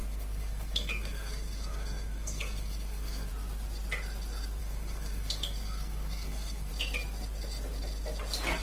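Blunt graphite pencil rubbing over smooth drawing paper in small oval strokes, heard as faint, scattered scratchy swishes over a steady low hum.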